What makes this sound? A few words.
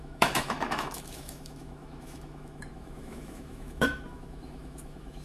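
ladle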